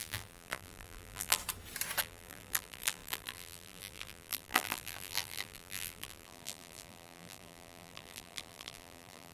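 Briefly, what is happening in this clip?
Plastic clamshell berry containers and kitchen items handled on a countertop: scattered clicks, taps and crackles of thin plastic.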